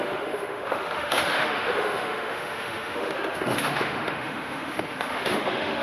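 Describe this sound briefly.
Ice hockey rink noise: scattered sharp knocks and clacks of hockey sticks and skates on the ice and boards, over a steady background hum of the arena.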